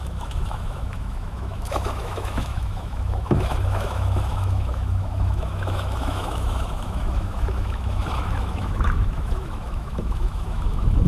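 A small fishing boat's motor running with a steady low hum, with water splashing and lapping against the hull.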